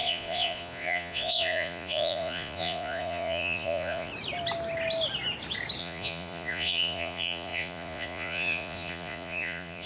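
Long-billed Thrasher singing, a continuous run of quick, varied phrases. A lower bird note repeats several times through the first half, some notes short and some held longer.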